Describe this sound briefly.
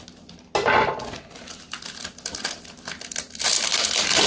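Plastic shrink-wrap being torn off a Blu-ray box set and crumpled. A few light clicks and taps come first.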